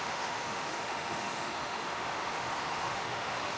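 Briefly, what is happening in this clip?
Fire truck's diesel engine running, with passing traffic on a wet, snowy street.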